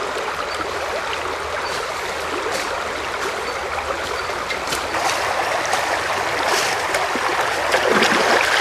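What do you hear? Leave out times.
A few rustles and knocks of someone walking through forest undergrowth.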